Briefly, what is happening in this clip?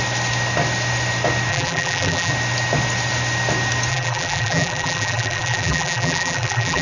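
Pot of ground beef and vegetable soup bubbling on the stove, scattered small pops over a steady low hum and a faint high whine.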